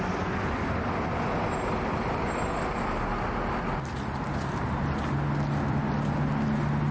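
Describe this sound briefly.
Road traffic: a steady wash of passing-car noise.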